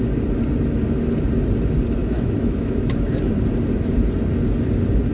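Steady low rumble of a car's engine and tyres on a rain-soaked road, heard from inside the cabin during heavy rain, with a faint steady hum and one sharp tick about three seconds in.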